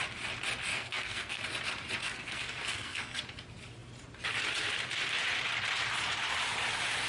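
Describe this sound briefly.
Brown kraft paper crinkling and rustling as it is unrolled and cut with scissors.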